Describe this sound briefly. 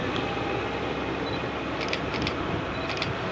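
A small car passing on an asphalt road.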